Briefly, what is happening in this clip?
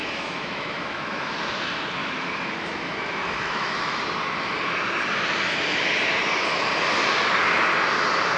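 An Airbus A350-900's Rolls-Royce Trent XWB turbofans at takeoff thrust.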